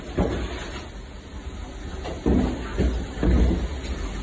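Four dull knocks at uneven spacing, the loudest two about two and a half and three and a half seconds in, each with a short echoing tail.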